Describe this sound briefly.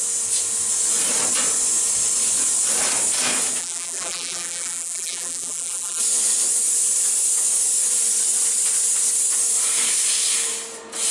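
Handheld air plasma cutter cutting 14-gauge sheet steel.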